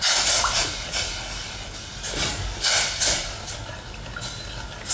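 Wooden spatula stirring granulated sugar and water in a stainless-steel saucepan, dissolving the sugar into a syrup. It scrapes the bottom of the pan in several quick strokes, the loudest about a third of half a second in and around two and a half seconds in.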